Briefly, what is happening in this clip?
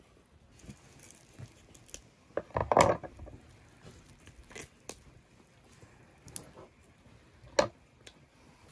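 Knife cutting the fins off a large grass carp on a wooden cutting board.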